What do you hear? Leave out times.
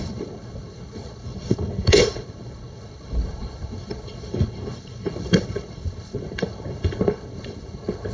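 Plastic parts of a GoPro suction-cup mount being fitted and adjusted by hand: scattered small clicks and knocks after a quiet start.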